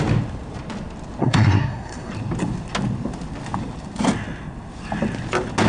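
A series of knocks and thuds, with two heavy bangs, one about one and a half seconds in and one near the end.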